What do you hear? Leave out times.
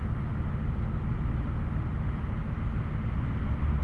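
Steady low rumble of road traffic and vehicles around a gas station, with no distinct events standing out.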